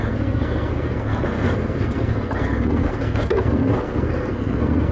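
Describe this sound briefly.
Trail motorcycle engine running steadily at low revs while riding down a rough, stepped dirt track, with scattered knocks and thuds from the bike going over bumps.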